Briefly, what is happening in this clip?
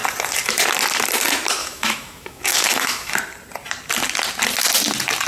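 A sealed packet of Hảo Hảo instant noodles being squeezed and crushed by hand.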